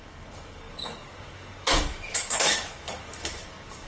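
A room door being opened and shut, heard as two loud, sudden bangs about two seconds in, the second the louder.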